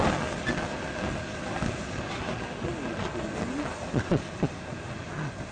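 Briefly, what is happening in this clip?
Three-cylinder Peppercorn A1 Pacific steam locomotive 60613 Tornado moving slowly, with steam hissing from around its cylinders.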